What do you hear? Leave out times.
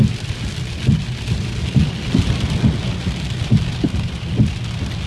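Heavy rain on a car, heard from inside: a steady hiss over a low rumble.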